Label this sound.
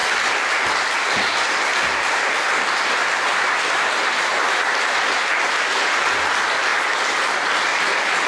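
applause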